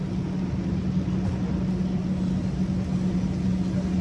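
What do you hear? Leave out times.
Pasta and vegetables sizzling in a large wok while a long metal spatula stirs and tosses them.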